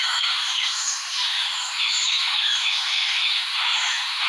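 Outdoor ambience of small birds chirping: many short, high-pitched calls scattered over a faint steady hiss.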